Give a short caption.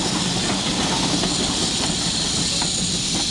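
A steam-hauled train moving slowly past: a continuous hiss of steam over the rumble and clatter of the coach wheels on the rails.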